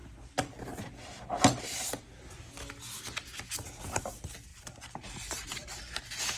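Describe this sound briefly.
Paper banknotes and envelopes handled and counted by hand: irregular rustling, crinkling and crisp flicks of paper, coming in busy spells with quieter gaps.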